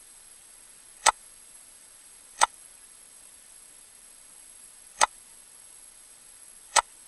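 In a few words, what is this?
mouse click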